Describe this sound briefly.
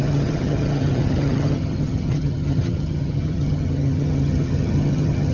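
Inside a moving vehicle at highway speed: a steady low rumble of engine and tyre noise, with a deep, even engine hum.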